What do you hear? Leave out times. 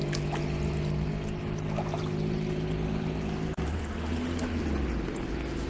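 Water pouring and trickling into an outdoor foot-wading basin.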